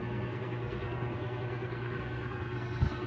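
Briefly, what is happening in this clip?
A steady low hum runs without change.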